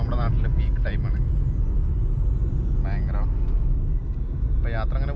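Steady low rumble of a moving car, engine and road noise heard from inside the cabin.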